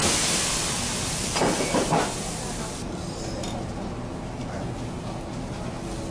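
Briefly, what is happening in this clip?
Wagyu steak sizzling on a teppanyaki steel griddle, with metal spatulas clicking against the plate.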